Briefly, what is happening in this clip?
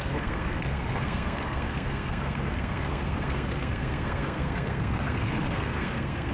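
Steady low rumble with a faint hiss above it: seaside ambience of wind and water.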